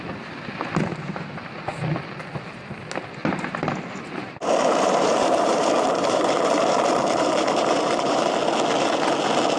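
Fireworks going off: several sharp bangs, the loudest about a second in and two more close together about three and a half seconds in, with smaller pops between. Then, after a sudden cut, a steady, loud rolling noise of skateboard wheels on pavement.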